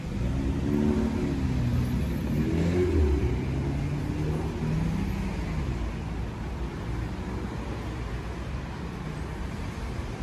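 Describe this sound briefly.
Street traffic: car engines running and pulling away, with pitch rising and falling, over a steady road noise.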